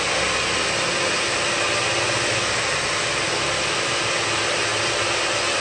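A steady, even rushing noise, like air from a small blower or fan motor running.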